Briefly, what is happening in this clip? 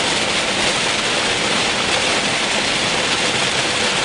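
Heavy rain falling, a steady, even hiss that does not change.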